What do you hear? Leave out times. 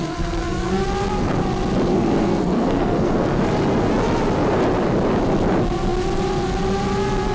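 Electric whine of an FPV racing quadcopter's four brushless motors (2204 2300kv) and 5-inch bullnose props.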